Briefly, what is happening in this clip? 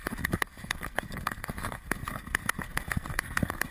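A dog running over grass, heard through a GoPro HD Hero2 that it is wearing.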